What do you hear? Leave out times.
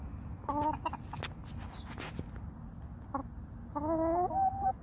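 Dominique hens clucking in several short bouts of wavering calls.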